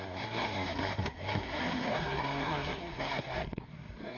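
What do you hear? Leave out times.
Honda TRX450R quad's single-cylinder four-stroke engine running at low revs.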